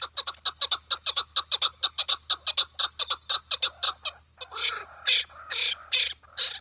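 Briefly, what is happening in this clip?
A chukar partridge calling.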